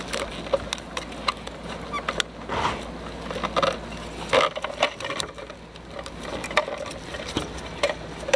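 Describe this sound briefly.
Plastic fuel pump module and its filter sock being handled and fitted together.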